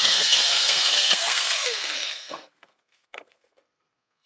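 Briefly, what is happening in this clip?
Angle grinder with a cut-off disc cutting through a rusty steel wrench, a loud steady grind.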